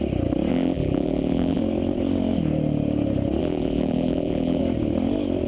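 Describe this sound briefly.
Yamaha WR450F dirt bike's single-cylinder four-stroke engine running hard on a wooded singletrack, heard up close from on the bike. The revs keep rising and falling as the rider works the throttle through the trail.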